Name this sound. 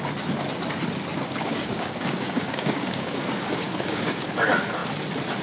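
footsteps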